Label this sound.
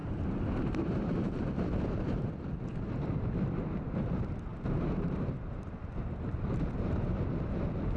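wind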